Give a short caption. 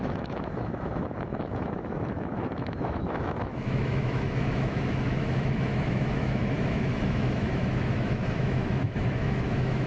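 A car driving along a road: steady engine and road noise.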